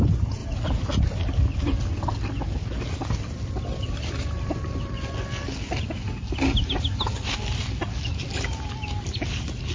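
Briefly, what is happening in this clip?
Chickens clucking softly now and then over a low steady rumble.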